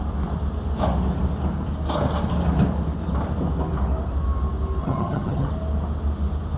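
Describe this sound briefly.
Caterpillar 320 hydraulic excavator's diesel engine running with a steady low drone as the machine swings and lifts its boom, with several metal clanks along the way.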